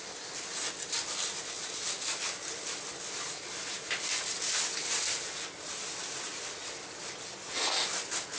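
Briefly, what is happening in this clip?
Wrapping paper and gift packaging rustling, crinkling and tearing in irregular bursts as presents are unwrapped.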